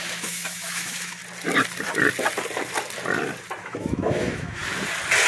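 Pigs grunting, with a louder, harsher stretch near the end.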